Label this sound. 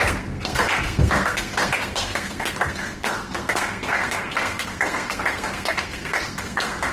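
clapping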